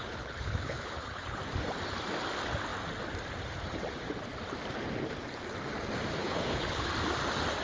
Recording of waves at the beach. This has been done simultaneously on two pairs of microphones: MKH 8020 and DPA 4560.
This one is recorded with a pair of Sennheiser MKH 8020, 17cm AB, on Sound Devices MixPre-6 II.
województwo pomorskie, Polska, 30 September 2021